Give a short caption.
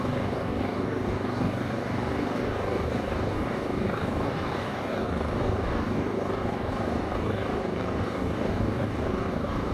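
ATV engine running steadily at cruising speed while riding along a paved road.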